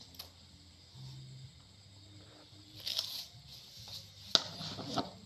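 Handling noises as squid and kitchen scissors are moved about and put down: rustling, with one sharp click just before four and a half seconds in, the loudest sound.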